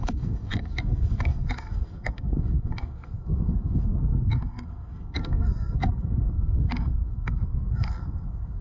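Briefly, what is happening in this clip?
Wind buffeting the camera's microphone: a low rumble that swells and dips, with scattered short clicks.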